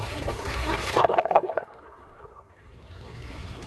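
Flowing floodwater, rising to a louder splashing about a second in. Then the sound abruptly goes dull and much quieter for about a second before slowly coming back.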